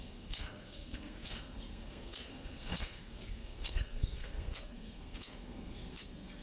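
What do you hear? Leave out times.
Little spiderhunter (sogok ontong) calling.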